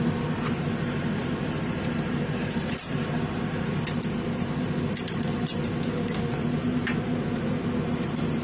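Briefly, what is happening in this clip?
Scattered light metallic clinks and taps of hand tools and bolts as a replacement alternator is fitted to an Isuzu 4HF1 engine.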